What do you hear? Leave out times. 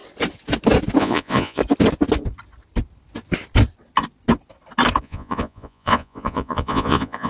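Perforated steel strip clinking and knocking against metal as it is handled and fitted against a bike frame's bolts.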